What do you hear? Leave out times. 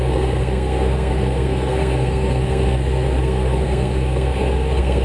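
Piston engine and propeller of a single-engine light aircraft droning steadily, heard inside the cabin.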